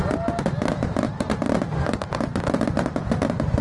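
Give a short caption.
Aerial fireworks shells bursting in a rapid barrage.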